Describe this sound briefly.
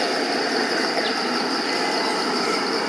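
Forest ambience.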